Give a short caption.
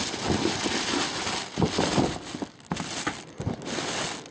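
Thin plastic shopping bag and toy packaging rustling and crinkling as they are handled, in irregular bursts with short pauses.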